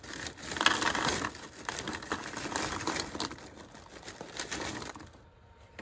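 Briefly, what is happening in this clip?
Dry cereal poured from a plastic bag into a bowl.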